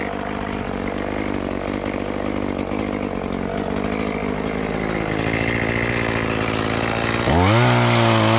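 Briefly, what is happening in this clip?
Echo CS-280TES two-stroke top-handle chainsaw cutting branches, its engine pitch rising and falling as it is revved.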